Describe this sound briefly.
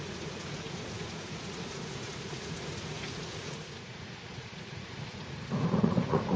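Heavy rain falling with a steady hiss.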